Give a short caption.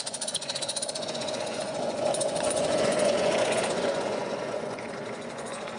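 Roundhouse Billy, a 16mm-scale live-steam locomotive, chuffing rapidly as it passes with its train, the exhaust beats mixed with the clatter of wagon wheels on the track.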